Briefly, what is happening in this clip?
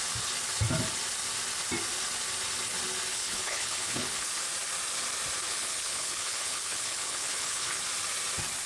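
Raw prawns sizzling in hot olive oil in a non-stick wok, a steady hiss, with a few brief scrapes of a silicone spatula stirring them.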